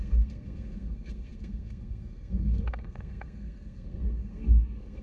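Boat running at speed on open ocean: a steady engine hum under wind rumbling on the microphone and water rushing past the hull, with a few sharp knocks about three seconds in.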